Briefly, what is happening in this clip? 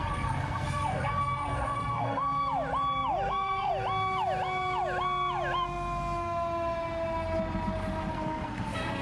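Fire truck sirens. One siren winds down in a long, slowly falling tone.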